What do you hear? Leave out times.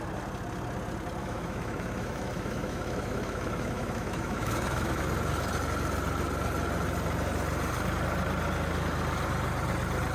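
Tractor engine running steadily while pulling a finish mower, getting louder in steps a few times.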